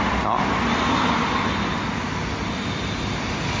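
A steady, low background noise with no distinct events, after one short spoken word.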